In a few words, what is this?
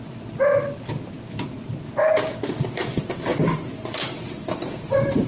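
puppy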